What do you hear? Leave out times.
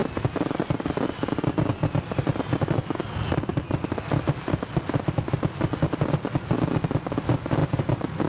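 Fireworks display in a dense barrage: overlapping bangs and crackling keep going without a break, with a run of whistles that each fall in pitch.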